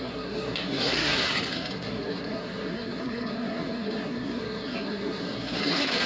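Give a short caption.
Jontex JT-8900 industrial lockstitch sewing machine stitching a seam.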